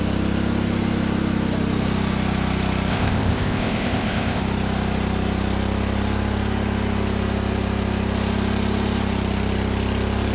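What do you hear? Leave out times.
Cub Cadet lawn tractor's engine running steadily as the tractor drives through deep mud ruts.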